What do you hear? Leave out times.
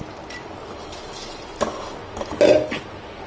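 A few sharp clinks and knocks on a pressure cooker's metal pot as rice is added to the boiling masala water.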